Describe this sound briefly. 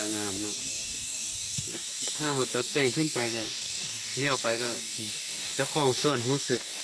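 People talking in short bursts, with quieter pauses, over a steady high-pitched hiss.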